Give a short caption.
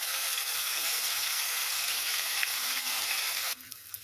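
Marinated chicken pieces frying in hot ghee and oil in an aluminium pot.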